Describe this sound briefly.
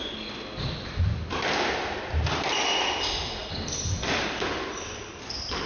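Squash rally.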